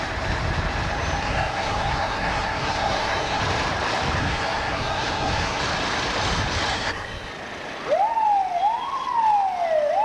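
Fire engine passing slowly close by: a steady engine rumble with wind noise on the microphone. After a sudden cut about two-thirds of the way through, an emergency vehicle siren wails in three quick rising-and-falling sweeps.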